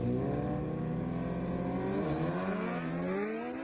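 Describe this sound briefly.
Two sport bikes, a Suzuki Hayabusa and a Kawasaki ZX-14, drag racing. Their inline-four engines are held at high revs on the line.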